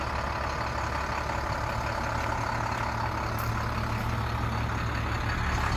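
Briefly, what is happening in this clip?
International DT466 inline-six diesel idling steadily in a 2006 International 4300 box truck.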